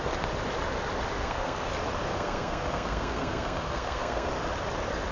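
Creek water running: a steady, even rushing noise, pretty noisy.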